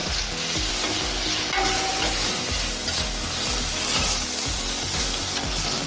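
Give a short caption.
Thin slices of ribeye sizzling as they fry in beef fat on a hot griddle plate, with metal tongs turning and scraping them.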